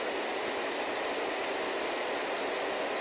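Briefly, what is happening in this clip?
Wire rod hot rolling mill running: a loud, steady industrial noise of the roll stands working hot steel bar, with cooling-water spray hissing.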